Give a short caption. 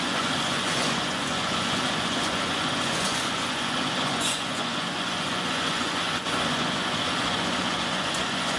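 Diesel engine of a Caterpillar 349E hydraulic excavator running steadily under load while its Demarec DLD-45 demolition shear works on a brick building, with a few sharp knocks and cracks from the demolition.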